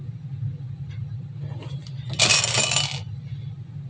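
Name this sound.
glass bowl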